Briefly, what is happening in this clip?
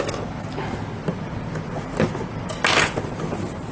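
A cardboard toy box being picked up and turned over on a wooden tabletop: scattered knocks and scrapes.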